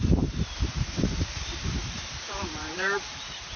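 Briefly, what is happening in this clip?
Wind gusting against the microphone.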